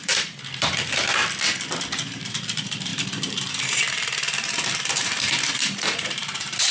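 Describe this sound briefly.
Metal Beyblade spinning tops clattering in a plastic tray: rapid sharp clicks and knocks as the spinning tops hit each other and the tray walls, with a steadier whir between collisions.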